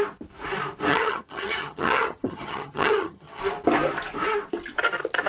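Rhythmic rasping strokes, about two a second, starting suddenly and turning faster and more broken near the end.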